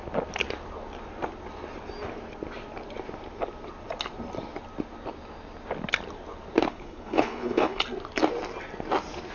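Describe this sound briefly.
Close-miked eating of curried egg and rice: chewing with many short, irregular wet mouth smacks and clicks.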